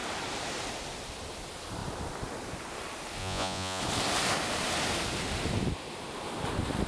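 Sea surf breaking and washing up on a beach: one wave rushes in at the start and another about three seconds in. Wind buffets the microphone in low rumbles near the end.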